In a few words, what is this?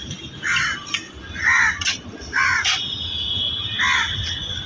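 crow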